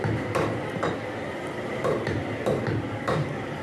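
Meat cleavers chopping goat meat on wooden log chopping blocks: sharp, unevenly spaced strikes, about two a second.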